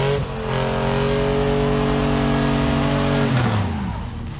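Pickup truck engine revved hard under load while pulling against another truck: the revs climb at the start, hold high and steady for about three seconds, then drop back near the end.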